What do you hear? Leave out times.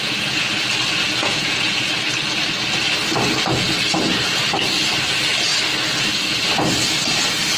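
Squid sizzling as it is stir-fried in a wok.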